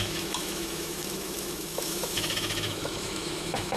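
Waffle batter sizzling on a hot electric waffle iron as it is poured in, a steady hiss. There are a couple of sharp clicks near the end.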